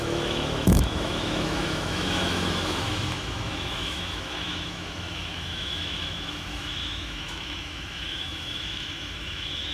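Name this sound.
camera handling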